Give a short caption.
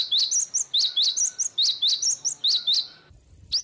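Cinereous tit (gelatik batu) singing.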